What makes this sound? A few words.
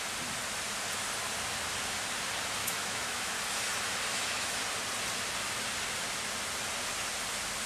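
rain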